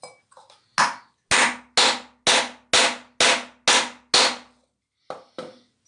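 Hammer striking a warped gas stove burner cap resting on wooden blocks: eight sharp blows about two a second, each with a faint metallic ring, and a few lighter taps before and after. The light blows flatten the burner where overheating had bent it upward, which had narrowed the gap the gas escapes through.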